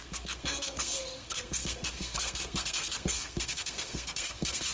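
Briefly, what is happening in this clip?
Marker scratching across paper in quick strokes as words are written.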